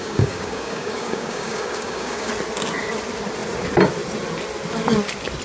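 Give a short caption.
Honeybees humming steadily in an open hive.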